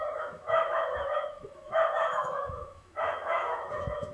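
An animal calling repeatedly in the background: five pitched calls, about a second apart.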